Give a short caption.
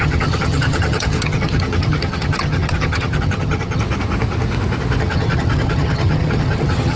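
A Siberian husky panting rapidly and evenly.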